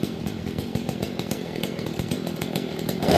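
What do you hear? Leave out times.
Two-stroke chainsaw engine idling steadily.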